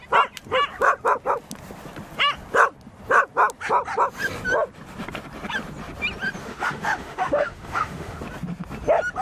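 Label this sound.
dog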